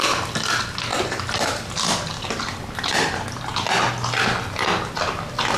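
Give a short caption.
A Doberman chewing and biting on raw turkey meat.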